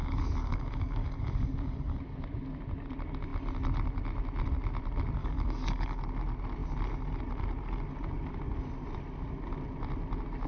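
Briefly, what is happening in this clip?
Steady rumble and rattle of a bicycle ridden at speed on a paved trail.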